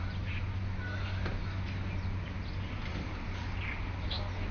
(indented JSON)
{
  "title": "蘇澳鎮北濱公園, Yilan County - in the Park",
  "date": "2014-07-28 15:48:00",
  "description": "in the Park, Traffic Sound, Birdsong sound",
  "latitude": "24.58",
  "longitude": "121.87",
  "altitude": "11",
  "timezone": "Asia/Taipei"
}